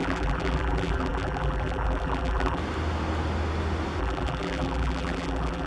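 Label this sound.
traffic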